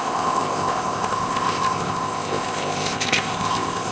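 Mercury outboard motor idling steadily, with a brief splash about three seconds in as a fish thrashes in the landing net.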